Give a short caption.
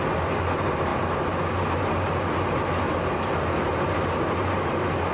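Steady roar of airflow and engine drone heard from inside a KC-135 Stratotanker in flight during aerial refueling.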